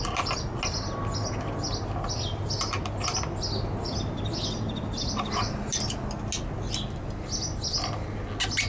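A few sharp clicks of wrenches against the mirror stem and lock nuts of a motorcycle mirror extender, while a small bird chirps over and over in the background, a few chirps a second.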